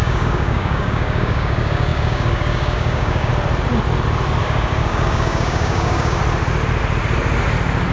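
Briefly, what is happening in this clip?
Kawasaki Ninja ZX-10R's inline-four engine heard from the rider's seat as the bike slows.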